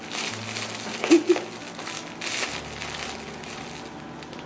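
A fuzzy catnip tail toy with crinkle material inside, crinkling in irregular bursts as a cat grips, bites and kicks at it, with two short louder crackles about one and a half seconds in.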